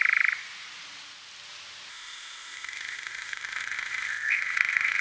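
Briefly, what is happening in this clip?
An unidentified animal call, which the uploader offers as a mystery bird.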